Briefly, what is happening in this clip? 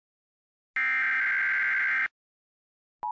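Emergency Alert System alert tones: three short bursts of SAME header data.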